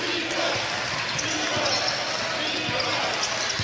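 Courtside sound of a basketball game in an arena: a steady crowd hubbub with a basketball being dribbled on the hardwood floor. A few short high squeaks come in the middle.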